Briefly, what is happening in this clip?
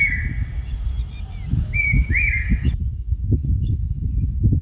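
Birds chirping in woodland.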